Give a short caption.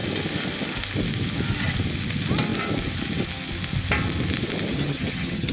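Sliced onions and diced green capsicum sizzling in oil on a large flat griddle, stirred and turned with a perforated ladle, with a few scrapes of the ladle against the griddle.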